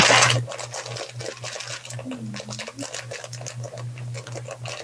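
A short burst of noise in the first half second, then near silence with faint scattered ticks and rustles of craft materials being handled on a table, over a low hum.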